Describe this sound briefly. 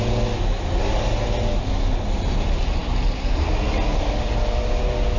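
Chevrolet school bus engine running hard, heard from inside the cab over a steady rumble and road noise.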